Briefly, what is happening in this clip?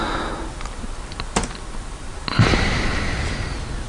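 A few faint, scattered clicks of computer keyboard keys and a mouse, as keyboard shortcuts are pressed and the mouse is clicked.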